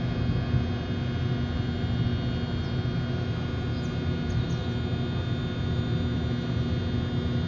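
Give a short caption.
Steady electrical hum made of many tones over a low rumble, with short high chirps of a small bird a few times, in quick series of three or four.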